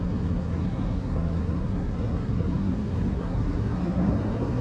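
Steady city traffic noise from cars and motorbikes on the road, a constant low rumble. A few pitched tones join near the end.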